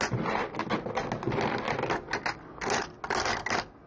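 Loose coins dropped by the handful into a 3D-printed plastic coin sorter's inserter tube, clattering and clinking against the plastic and each other in a run of quick clicks. The clatter stops just before the end.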